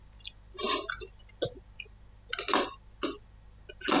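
Computer mouse button clicking several times, separate short clicks spread over a few seconds.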